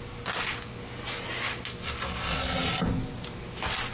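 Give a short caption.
Blue painter's tape being peeled off a rocket's body tube beside freshly epoxied fin fillets, in a series of short, uneven tearing rips with light handling knocks.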